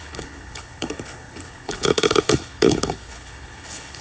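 Close handling noise: a quick run of clicks and rustles about two seconds in, then a shorter run a little before three seconds, against quiet room tone.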